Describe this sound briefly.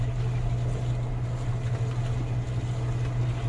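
Small electric motor of a homemade miniature concrete mixer running steadily with a low hum, turning its can drum of wet concrete mix.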